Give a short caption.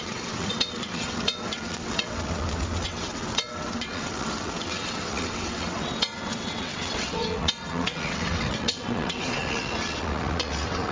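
Long metal spatula scraping and tapping on a large flat iron griddle (tawa) as fried rice cooks on it, with sharp irregular clanks over a steady frying sizzle.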